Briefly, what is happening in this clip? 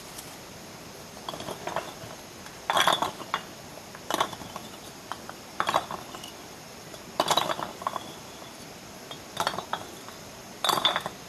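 Hand-tool work on bricks and cement mortar.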